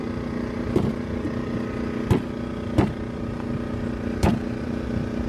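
A large knife chopping the husk of a fresh green coconut: several sharp chops a second or so apart, over a steady engine hum.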